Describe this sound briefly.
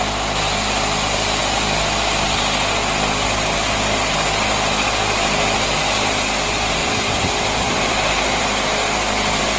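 Tractor engine running at a steady speed while powering a fruit-tree leaf-removal machine, a constant low engine hum under an even high hiss.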